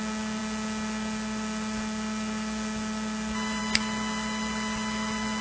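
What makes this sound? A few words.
mains hum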